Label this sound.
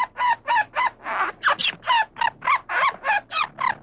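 bird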